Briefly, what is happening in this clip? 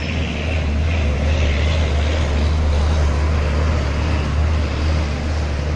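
Outdoor fountain starting up.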